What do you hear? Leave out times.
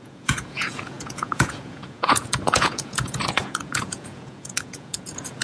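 Computer keyboard typing in irregular runs of sharp keystroke clicks with short pauses between them.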